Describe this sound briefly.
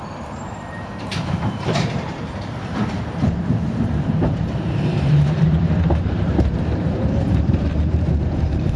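Cabin noise of a moving city bus heard from inside: a steady low engine and road rumble with scattered rattles and knocks.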